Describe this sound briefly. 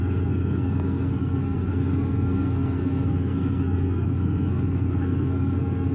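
Propeller aircraft's engines heard from inside the cabin in flight: a steady drone made of a low hum with a few steady tones above it, unchanging throughout.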